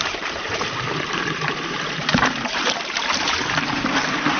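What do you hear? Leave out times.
Water pouring from a PVC pipe into a homemade hydrocyclone concentrator, swirling round the bowl and draining through its centre in a steady rush. Irregular splashes and knocks run through it as gravel is fed into the inflow by hand and from a bucket.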